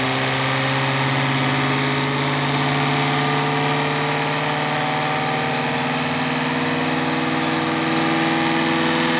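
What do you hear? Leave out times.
Homemade iron-core axial flux pulse motor running, its blue rotor disc spinning past the coil stator: a steady electric hum and whine that slowly rises in pitch, over a constant hiss.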